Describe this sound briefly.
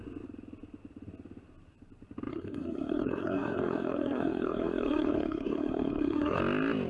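Honda XR250R dirt bike's single-cylinder four-stroke engine revving up and falling back again and again over rough ground.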